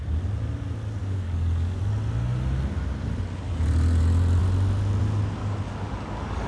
Soundscapes > Urban
City street noise after rain. Rush hour
Afternoon Saint-Petersburg traffic after rain at June 2025